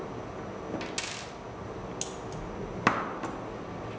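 Small metal parts of an Eleaf iStick box mod being handled and fitted: a few light metallic clicks and clinks with a short scrape, the loudest click, with a brief ring, about three seconds in.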